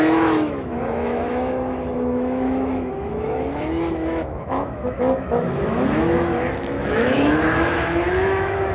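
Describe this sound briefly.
Two drift cars' V8 engines revving hard, their pitch rising and falling again and again as the cars slide in tandem with smoking tyres.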